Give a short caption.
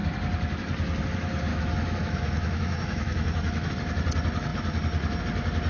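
Two EMD SD38-2 diesel locomotives with 16-cylinder two-stroke engines, notched up and working hard to pull a train up a grade: a loud, steady low throb.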